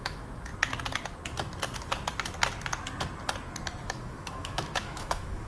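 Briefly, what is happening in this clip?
Typing on a computer keyboard: a run of quick, separate keystrokes.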